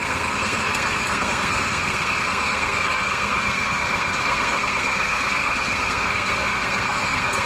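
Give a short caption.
Onan QG 4000 EVAP RV generator running loudly and steadily with a high whine.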